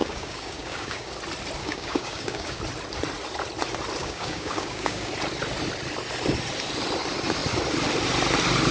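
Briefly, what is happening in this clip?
Rain falling and water running and splashing on a flooded street, with many small drip-like ticks. A motor vehicle passes through the water.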